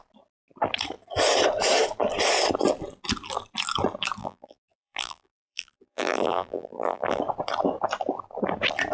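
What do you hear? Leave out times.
Close-up chewing and crunching of a mouthful of food, with many short sharp crunches and wet mouth clicks: rice mixed with cooked greens and a bite of fresh cucumber, eaten by hand.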